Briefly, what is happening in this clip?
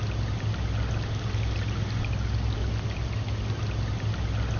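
Septic wastewater welling up out of a backed-up septic system and trickling steadily over gravel, with a low steady hum underneath. The overflow is the sign of a clogged, failing septic system.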